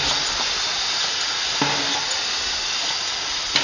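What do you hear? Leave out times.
Baldwin-built 2-6-2 narrow-gauge steam locomotive running slowly light engine, with a steady hiss of steam.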